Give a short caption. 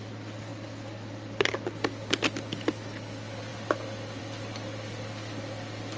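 Steady low hum.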